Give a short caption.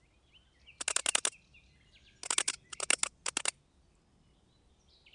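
Migratory locust stridulating: short, raspy chirps, each a quick run of pulses, about ten of them scattered through, some single and some in quick groups of two or three.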